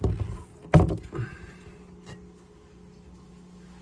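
A few knocks and scuffs of things being handled in a plastic storage bin, the loudest about a second in, then a low steady hum.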